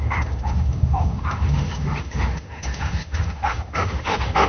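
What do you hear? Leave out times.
Dogs whimpering and panting after a scuffle.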